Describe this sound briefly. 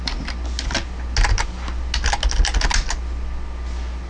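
Typing on a computer keyboard: scattered keystrokes.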